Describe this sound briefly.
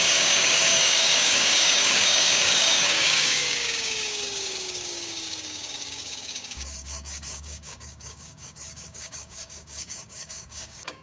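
Small metal clicks and knocks of rear drum-brake shoes and their springs being fitted by hand.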